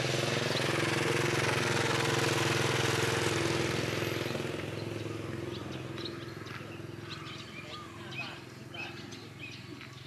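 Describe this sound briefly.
A motor vehicle drives past on the road.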